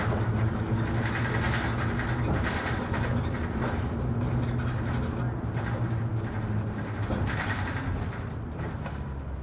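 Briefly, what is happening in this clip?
Inside a Mercedes-Benz Citaro G articulated city bus under way: its engine runs steadily with a low hum, its note drifting up and down as the bus speeds up and slows.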